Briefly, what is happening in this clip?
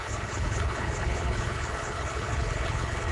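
Small motorbike engine running while riding, with a steady low rumble underneath.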